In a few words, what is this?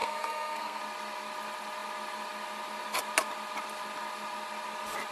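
chopsticks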